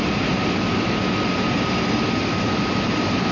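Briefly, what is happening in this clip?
Steady machine-like drone with a thin, steady whistle running through it.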